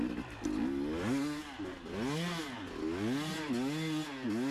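KTM dirt bike engine revving up and down, its pitch rising and falling about once a second as the throttle is opened and closed.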